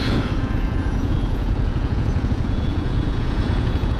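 Road traffic heard from a motorcycle moving slowly through a jam of cars, trucks and a bus: a steady low rumble of engines, with a short hiss just after the start.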